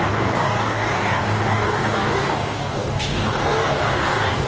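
Heavy six-wheel military recovery truck's diesel engine running steadily as the truck drives slowly toward the microphone, with a short hiss about three seconds in.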